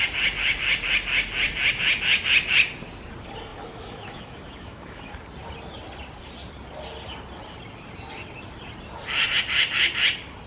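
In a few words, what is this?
magpie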